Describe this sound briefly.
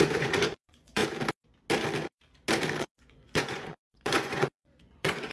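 Small plastic push-button fidget toys clacking as they are set down into a plastic drawer.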